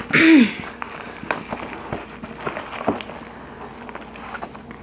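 Bubble wrap and plastic packaging crinkling and crackling as items are pulled from a cardboard box, in scattered small clicks. A brief voice sound with a falling pitch comes about half a second in.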